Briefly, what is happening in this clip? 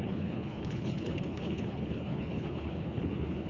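Steady jet airliner cabin noise from engines and airflow, heard from a passenger seat, with a deep drone and a hiss over it.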